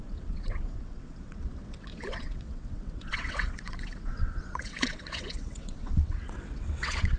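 Water splashing and sloshing as a large carp, hooked on a fly rod, is played close in at the end of the fight; short irregular splashes that grow louder and busier near the end, as the fish comes to be landed.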